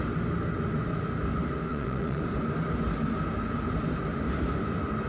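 Tram running along the street rails, heard from inside the car: a steady rumble of wheels and running gear with a constant high hum over it.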